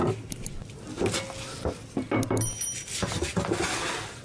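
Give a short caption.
Large knife cutting up a lamb carcass on a wooden board: scraping, rasping strokes through the meat with irregular sharp knocks of the blade and meat against the board.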